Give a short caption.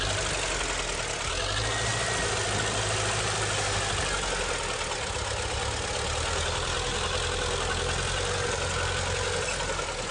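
Soviet T-40 tractor's air-cooled four-cylinder diesel engine running steadily under load as it pulls a plough through the soil, its note shifting slightly a few times.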